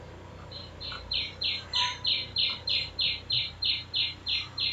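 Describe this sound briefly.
A bird calling.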